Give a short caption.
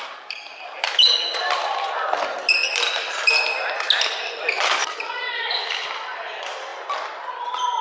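Badminton rally: sharp racket hits on a shuttlecock, irregular and scattered through, with short squeaks of shoes on a wooden court floor, echoing in a large sports hall. Voices and calls from players and spectators come in at times.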